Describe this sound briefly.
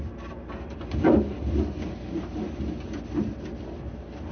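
Cloth wiping and rubbing over the plastic bins, shelves and crisper drawers inside a refrigerator, with scattered knocks and bumps of plastic as the parts are handled.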